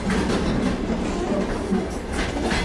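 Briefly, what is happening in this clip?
Freight train cars rolling past.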